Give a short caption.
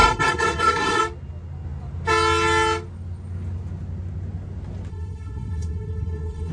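Heard from inside the cab, a Volvo multi-axle coach's engine runs steadily.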